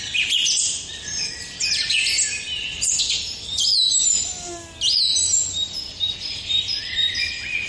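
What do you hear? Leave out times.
Birdsong: a chorus of small birds chirping, with many quick, high calls overlapping without a break.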